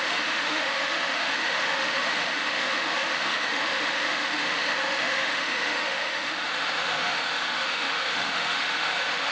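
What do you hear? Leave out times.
CNC milling machine's end mill cutting slots into an aluminium 1911 .22 pistol slide under flood coolant: a steady spindle whine over dense cutting noise.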